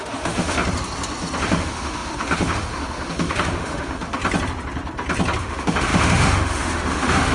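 Ford tractor's diesel engine running, heard from the driver's seat with the engine just ahead, as the tractor moves off along the field edge. The engine grows louder about five and a half seconds in as it takes more throttle or load.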